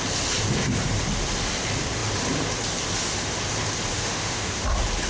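Steady hiss of room tone in a pause between voices, with a faint short sound about half a second in and another near the end.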